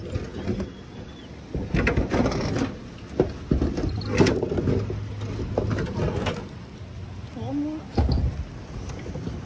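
Footsteps in rubber slippers on corrugated metal roofing sheets, the sheets clanking and rattling under each step in several irregular loud bursts. A brief voice-like sound comes just before the last burst.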